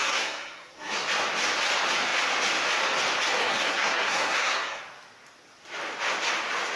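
A small hand scrub brush scrubbing a wet, soap-lathered rug in quick back-and-forth strokes, about five a second. The scrubbing pauses briefly about half a second in, and again for about a second from four and a half seconds in.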